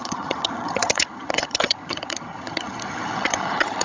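Rain and gusting storm wind hitting the microphone: irregular sharp crackles and clicks, several a second, over a steady rushing background.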